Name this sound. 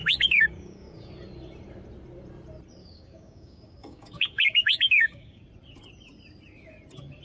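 bulbul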